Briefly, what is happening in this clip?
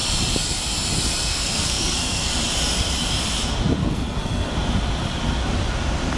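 Steady rumble of an approaching R68 subway train on an elevated line.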